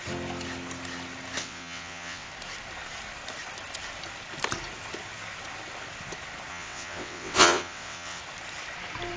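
Julienne peeler scraping down a raw carrot in repeated short strokes, about two or three a second, shredding it into thin strips. One much louder knock about three-quarters of the way through, and a low hum for a couple of seconds near the start.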